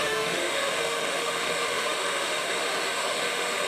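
Corded 1300-watt electric chainsaw running steadily at full speed without cutting: an even, loud motor whine.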